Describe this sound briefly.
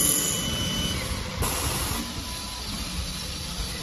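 L1530A CNC wood lathe cutting a turning wooden blank with its rotating multi-blade milling cutter head: steady machine whine with a dense cutting hiss and a few held tones.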